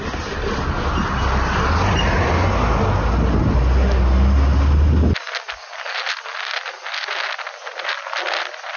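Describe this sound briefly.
Road and wind noise of a moving city bus heard through its open side window, with the bus running at speed.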